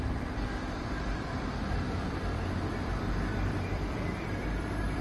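Steady low hum and hiss of room tone, with no distinct sound events.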